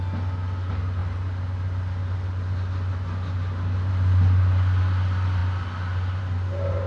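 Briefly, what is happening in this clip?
Steady low drone of the Suhafu 14 passenger car's underfloor DMF15HZ-G diesel generator engine, heard from the car's end deck, which is not soundproofed and is quite noisy, as the train rolls along.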